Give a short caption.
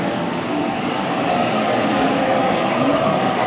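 Sydney Trains Waratah (A set) electric double-deck train running into the platform, with a rumble of wheels on rail that grows louder as the cars pass. Over it is a whine from the traction motors in several tones that slowly fall in pitch as the train slows.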